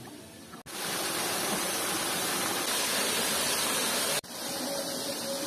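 Steady rush of water pouring over a small spillway waterfall into a spring-fed pool, cutting in suddenly about a second in, with a brief break about four and a half seconds in.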